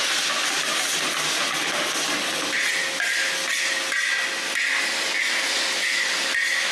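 Stir-frying in a steel wok over a gas burner: a steady sizzle with scraping and several sharp knocks of a metal spatula against the wok.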